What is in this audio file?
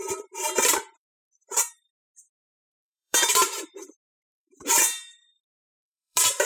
Sound effects > Objects / House appliances
metal-bowls-stacking
Stacking metal bowls. Recorded with Zoom H6 and SGH-6 Shotgun mic capsule.